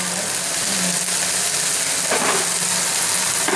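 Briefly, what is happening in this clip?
Yardlong beans and potato strips sizzling in oil in a nonstick pan while a wooden spatula stirs and turns them.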